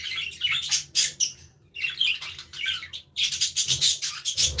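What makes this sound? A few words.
budgerigar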